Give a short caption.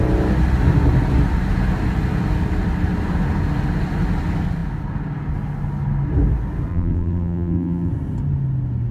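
2016 Audi S6 twin-turbo V8 heard from inside the cabin while driving.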